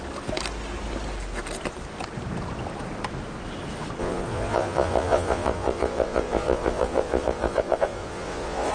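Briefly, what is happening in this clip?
Chef's knife chopping vegetables on a wooden cutting board.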